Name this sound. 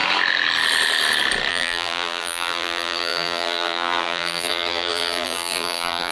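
reciprocating saw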